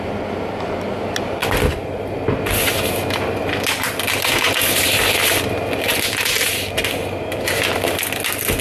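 Knife cutting open the plastic film on a foam tray of ground beef: scratchy crinkling of the wrap with many small clicks, after a single sharp knock about one and a half seconds in.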